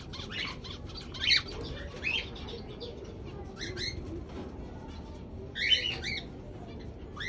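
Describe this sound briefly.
Small caged parrots chirping.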